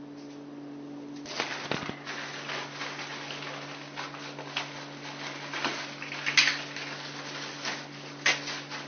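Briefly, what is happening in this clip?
Plastic wrapping crinkling and rustling as small cradle parts are unwrapped by hand, with irregular clicks and clinks of hard plastic castor wheels and metal screws knocking together.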